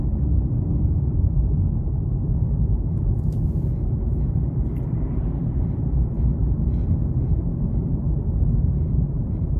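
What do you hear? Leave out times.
Steady low road rumble inside a moving car's cabin: tyre and engine noise at cruising speed.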